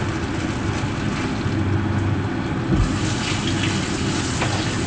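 Stovetop cooking on a gas burner: a pot bubbles steadily, then about three seconds in there is a knock and a steady sizzling hiss begins, typical of food going into hot oil.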